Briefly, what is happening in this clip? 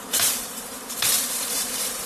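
Honeybee swarm buzzing steadily while being taken from a bush.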